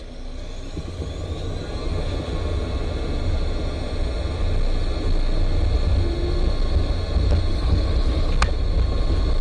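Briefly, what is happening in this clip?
Four turbofan engines of an Avro RJ100 airliner spooling up to takeoff power, heard from the cockpit.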